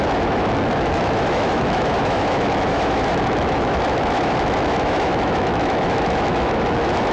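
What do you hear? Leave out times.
Motorcycle riding steadily at speed, its engine drone buried in loud, unchanging wind and road noise on the on-board camera's microphone.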